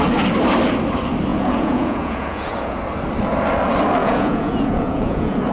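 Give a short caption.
Blue Angels F/A-18 Hornet jet flying over, a loud jet roar that rises and falls in pitch as it passes.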